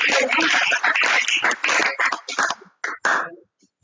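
Applause with irregular clapping, dying away about three seconds in, with a few last claps after it.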